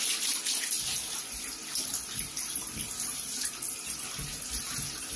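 Water running from a tap into a sink, with uneven splashing as something is rinsed under the stream.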